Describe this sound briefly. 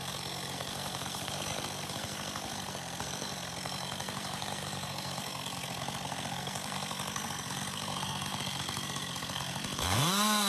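Two-stroke chainsaw cutting a fallen log, revved to full throttle in three stretches.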